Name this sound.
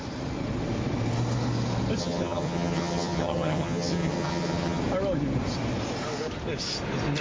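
voices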